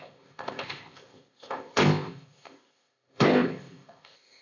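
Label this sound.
cordless drill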